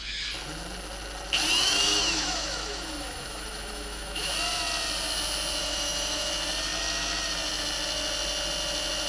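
Electric drill spinning a laser bore sight clamped in its chuck, run to check whether the laser stays centred. The motor whine starts softly, jumps up in speed about one and a half seconds in and winds back down, then runs at a steady speed from about four and a half seconds until it stops about a second before the end.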